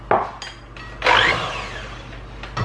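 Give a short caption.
Wooden spoon knocking and scraping against a small bowl and the rim of a glass mixing bowl while flour is tipped into cake batter: several sharp knocks.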